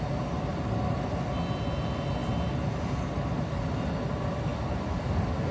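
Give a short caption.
JR West 223 series electric train running at speed, heard from inside the front car.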